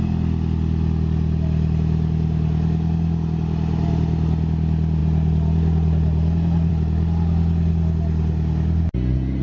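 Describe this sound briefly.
Turbocharged Mitsubishi four-cylinder car engines running steadily at low revs while the cars roll slowly.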